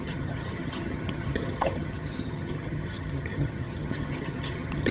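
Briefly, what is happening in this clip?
Tennis ball struck by a racket in a rally of one-handed backhand strokes.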